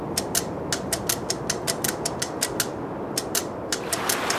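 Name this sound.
clicks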